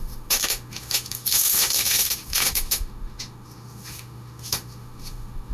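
Foil Magic: The Gathering booster pack wrapper being torn open and crinkled, loudest about one and a half seconds in, then playing cards being slid and flicked through with a few light ticks.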